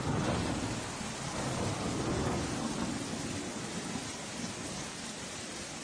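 A sudden loud rumble over a steady hiss, like thunder with rain, that slowly fades.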